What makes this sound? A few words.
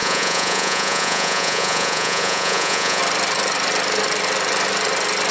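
engine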